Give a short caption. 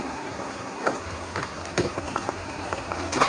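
Mixer-grinder jars and lids handled on a wooden table.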